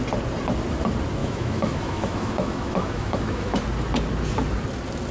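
Metal batter dispenser clicking sharply, two to three times a second, as batter is portioned into the cups of an egg-bread mold; the clicks stop about a second before the end.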